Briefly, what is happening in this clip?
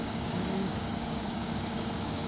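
Steady mechanical drone of a train's diesel engine running.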